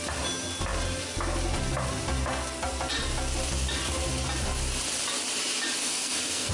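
Vegetables (carrot, onion and freshly added cabbage) sizzling as they are stir-fried in a hot pan. A spatula stirs and scrapes them, with frequent short clicks against the pan.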